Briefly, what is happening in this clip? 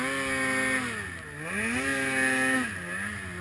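Polaris Pro-RMK snowmobile's two-stroke engine running, revs rising and falling over and over as it works through deep powder.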